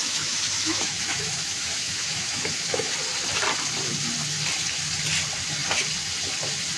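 A steady hiss with a few faint clicks and knocks.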